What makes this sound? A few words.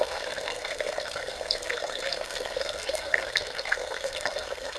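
water stream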